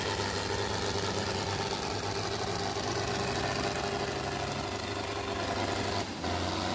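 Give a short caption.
Diesel engines of two farm tractors, a John Deere 5050 D and a Farmtrac 65, working hard under load in a tractor tug-of-war. They are revved up and let down several times.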